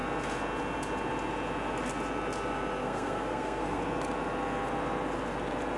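Steady machinery hum and hiss with several held tones, even in level throughout, with a few faint ticks now and then.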